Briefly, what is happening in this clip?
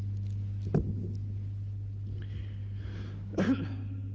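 Steady low electrical hum on an old lecture-hall microphone recording.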